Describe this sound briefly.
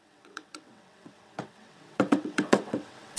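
Irregular sharp knocks and taps of hand woodworking, tools and wooden parts being struck and set down, some in quick clusters of several hits.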